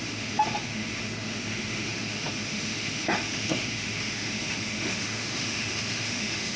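Cubed boneless chicken breast frying in hot oil in a frying pan: a steady sizzle, with a few short sharp clinks, the loudest just after the start and two more around three and a half seconds in.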